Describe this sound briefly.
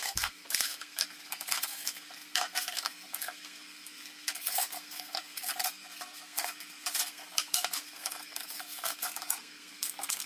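Small clicks, clinks and knocks of hand assembly: a metal bolt and nut being handled and fitted through plywood strips.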